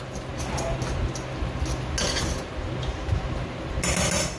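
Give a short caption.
A cooking utensil knocking and scraping against a stainless-steel skillet as ground beef is stirred.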